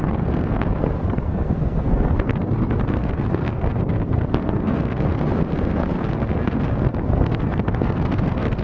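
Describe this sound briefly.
Steady wind buffeting the microphone over the road noise of a car driving on a highway.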